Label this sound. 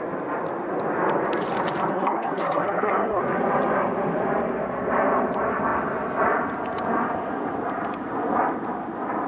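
jet engine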